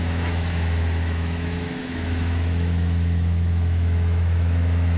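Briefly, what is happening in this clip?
Case CX50B mini excavator's diesel engine running steadily with a deep hum while the boom, arm and swing are worked.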